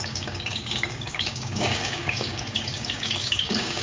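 Paneer cubes sizzling as they fry in hot oil in a kadai: a dense, steady crackle of small pops that gets brighter near the end as more cubes go into the oil.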